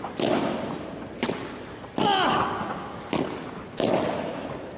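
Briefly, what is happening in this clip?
Padel rally.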